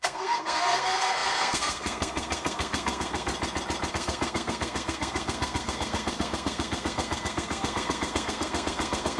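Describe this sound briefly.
Newly installed gasoline engine on a Terramite backhoe cold-started.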